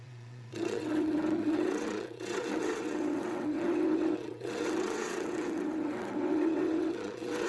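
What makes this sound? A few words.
wood lathe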